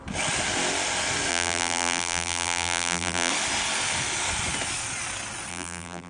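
Corded electric jigsaw cutting through a plastic car bumper cover, trimming away the small tabs left along the cut-out line. It starts about a third of a second in, runs steadily, and stops about a second before the end.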